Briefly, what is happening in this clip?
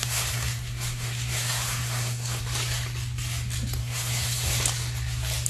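Paper wrapping from a toy mystery egg being crumpled and crinkled by hand.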